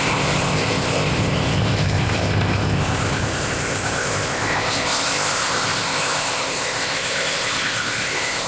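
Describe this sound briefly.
Engine-driven circular sawmill running steadily.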